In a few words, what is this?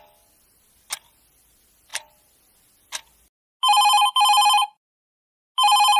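telephone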